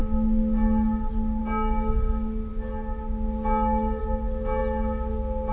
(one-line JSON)
{"title": "lech, arlberg, church bells", "date": "2011-06-06 10:30:00", "description": "In the early afternoon, the church bells of the old village church recorded in the church surrounding graveyard in winter.\nUnfortunately some wind disturbances.\ninternational soundscapes - topographic field recordings and social ambiences", "latitude": "47.21", "longitude": "10.14", "altitude": "1446", "timezone": "Europe/Vienna"}